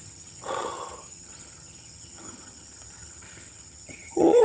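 Steady high-pitched drone of a forest insect chorus. There is a faint brief rustle about a second in, and near the end a loud, short cry that rises and then falls in pitch.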